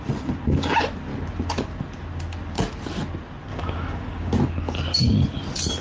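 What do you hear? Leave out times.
A cardboard shipping box wrapped in plastic film being handled and opened: scattered crinkles of the film, scrapes and taps on the cardboard.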